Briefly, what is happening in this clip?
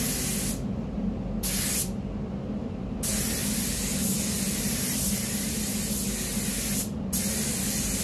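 Gravity-feed paint spray gun hissing as compressed air atomises paint onto a bumper, in bursts that stop each time the trigger is let off, about a dozen times. A steady low hum runs under it.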